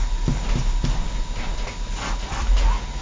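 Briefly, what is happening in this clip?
Paintbrush scrubbing acrylic paint onto a stretched canvas, in runs of quick, scratchy strokes. A faint steady tone sits underneath.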